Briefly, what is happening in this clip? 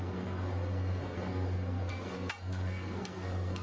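Egg batter sizzling on a hot flat iron griddle (tawa), over a steady low hum.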